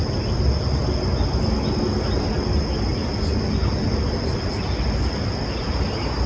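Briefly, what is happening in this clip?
Steady high-pitched insect chorus, a continuous trill, over a low background rumble.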